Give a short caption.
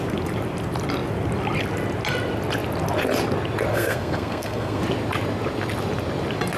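Close-up eating sounds of someone eating rice and fish curry with her hand: chewing and many short wet mouth clicks and smacks, with squelches as fingers mix the rice into the curry, over a steady low background noise.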